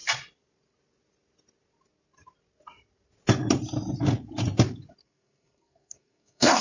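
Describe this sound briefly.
Metal transmission parts clanking and knocking as clutch plates and drums are handled and lifted out of a GM 6T75 six-speed automatic transmission case.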